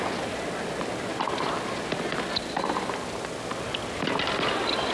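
Tennis rally on a hard court: a ball struck back and forth by rackets, each hit a sharp pop, with ball bounces between the hits.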